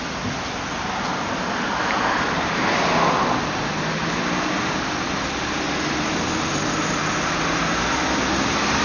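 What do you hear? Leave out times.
Honda CBX1000's air-cooled inline six-cylinder engine idling steadily, with road traffic passing.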